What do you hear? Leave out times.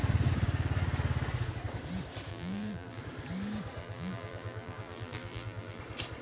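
Honda Dash 110 motorcycle's single-cylinder four-stroke engine running under throttle.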